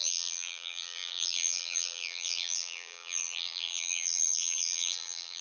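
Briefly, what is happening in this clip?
A dense chorus of many birds chirping and singing at once, the calls overlapping and swelling and fading in loudness, high-pitched with no low sound beneath.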